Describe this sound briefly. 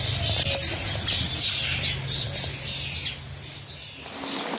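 Small songbirds chirping and singing continuously in many quick, high calls.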